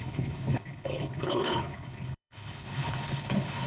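Wooden spatula stirring potatoes and peas frying in thick masala in a stainless steel pan: a soft sizzle with scrapes and knocks of the spatula against the pan, the loudest about one and a half seconds in. The sound cuts out for an instant just past halfway.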